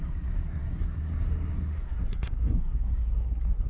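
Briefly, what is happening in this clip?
Hyundai Santamo minivan with automatic transmission driving, heard from inside the cabin: a steady engine and road rumble.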